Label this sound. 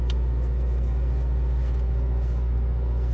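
welding arc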